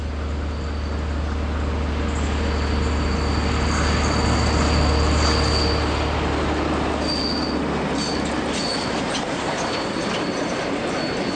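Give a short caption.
A train led by a V100 diesel-hydraulic locomotive passing close by on curved track.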